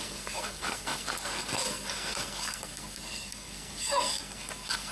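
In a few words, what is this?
baby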